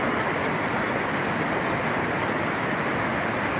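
Steady, even hiss of background noise in a large hall, with no other distinct event.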